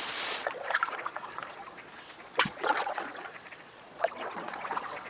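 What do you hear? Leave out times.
Canoe paddling.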